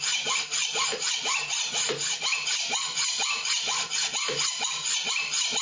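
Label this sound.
hacksaw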